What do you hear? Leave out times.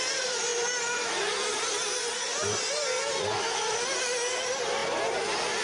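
Several 1/8-scale 4x4 RC buggies' small nitro engines racing, their high buzzing pitches overlapping and constantly rising and falling as they rev and back off around the track.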